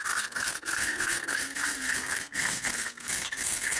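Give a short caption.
Flat steel recoil spring of an electric cord reel being wound by hand back into its plastic housing: a dense run of rapid clicks and scraping as the band slides over itself and the plastic, with a thin steady tone underneath.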